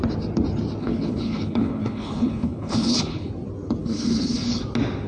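Chalk writing on a blackboard: a few sharp taps of the chalk, and two longer high scrapes, one about three seconds in and one just after four seconds, as lines are drawn across the board.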